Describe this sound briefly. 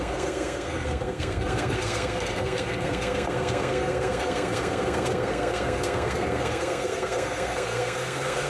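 Vitamix high-speed blender blending kale, frozen fruit and liquid. The motor's pitch climbs in steps as the speed is turned up.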